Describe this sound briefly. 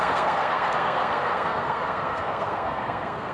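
Train on the main line running past and drawing away, a steady rumbling rush of rail noise that slowly fades.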